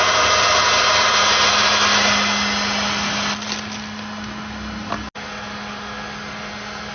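Hand-held heat gun blowing steadily, its noise dying away about two and a half seconds in. After that comes a much quieter steady hum, with a brief rustle of plastic wrapping.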